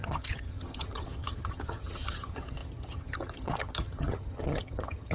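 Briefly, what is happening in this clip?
Close-miked eating of flaky glazed pastry: biting and chewing with many short, crisp crackles of the crust scattered throughout.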